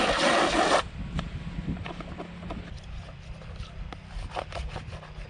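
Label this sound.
garden hose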